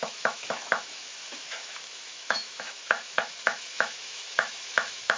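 Kitchen knife chopping shiitake mushrooms on a wooden cutting board: a run of sharp taps about three a second, pausing for a little over a second near the middle before resuming.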